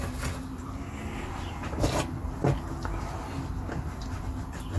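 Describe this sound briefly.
Handling noise from a closed folding knife being slid clip-first into a denim jeans pocket: faint rubbing of cloth with a few light knocks and clicks.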